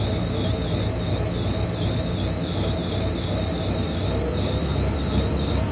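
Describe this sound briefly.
Tractor diesel engines running steadily, including a Case IH front-loader tractor working its bucket in slurry, with a constant engine drone and no breaks.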